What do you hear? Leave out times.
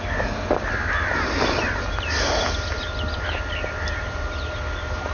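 Rural outdoor ambience: a low wind rumble and a faint steady whine.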